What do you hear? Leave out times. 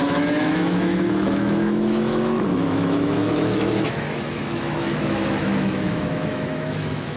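Pagani Zonda GR's Mercedes-AMG 6.0-litre 60° V12 race engine at speed on a circuit, its pitch climbing and dropping again and again as it shifts through the gears over several passes.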